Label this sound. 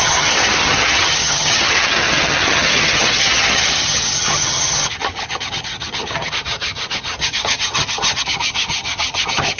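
pressure washer and scrub brush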